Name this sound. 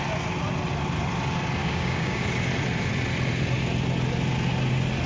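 motorcycle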